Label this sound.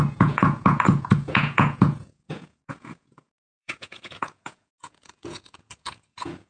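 mortar and pestle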